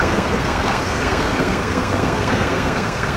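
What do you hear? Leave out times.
Steady rushing of a small river's flowing water, with faint distant voices underneath and a few light knocks.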